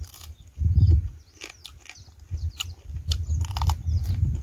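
Close-up chewing of crispy fried field mouse: irregular crunches and wet mouth clicks over low, uneven mouth noise.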